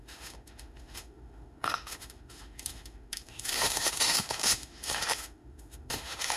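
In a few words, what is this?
packaging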